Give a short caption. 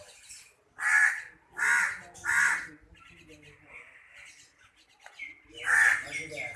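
Juvenile long-tailed shrike giving harsh, rasping calls, repeated in groups of two to four with short pauses between the groups.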